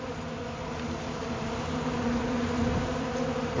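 Honeybees buzzing as they fly in and out of a pollen feeder close to the microphone, a steady drone of many bees at once.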